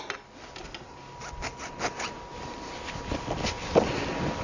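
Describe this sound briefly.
Dried cutlery and dishes being put away into a drawer.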